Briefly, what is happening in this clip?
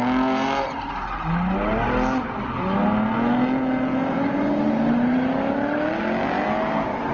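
Dodge Durango's engine revving up and down over and over while spinning donuts, its rear tyres squealing and screeching on the asphalt.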